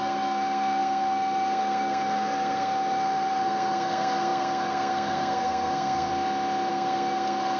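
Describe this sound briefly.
Boeing 777-200ER turbofan engines at takeoff thrust, heard from inside the cabin: a loud, steady drone with a constant high whine over lower steady tones.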